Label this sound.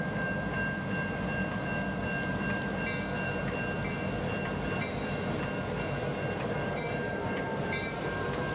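diesel locomotive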